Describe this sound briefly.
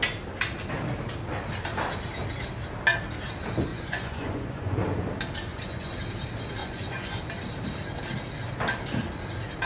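Metal ladle and spoon clinking and scraping against small stainless-steel saucepans as sauce is spooned in and stirred, over a steady kitchen background.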